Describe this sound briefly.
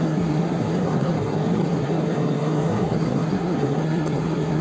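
Steady low mechanical hum, unchanging, with nothing else standing out above it.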